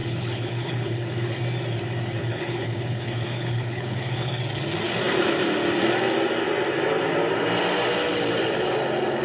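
Two nostalgia altered drag-racing engines idling steadily at the starting line, then revving up about four and a half seconds in and running at full throttle as the cars launch down the track. Heard off a live stream played through a computer's speakers.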